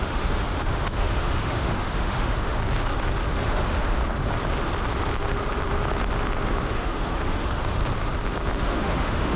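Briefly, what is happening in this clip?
Steady wind buffeting on the microphone from an electric bike ridden at speed in the rain, mixed with the hiss of tyres on a wet road. A faint steady whine runs underneath.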